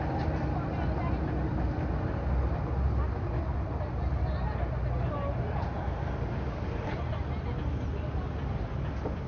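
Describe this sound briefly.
Boat engines idling with a steady low rumble, under faint background voices.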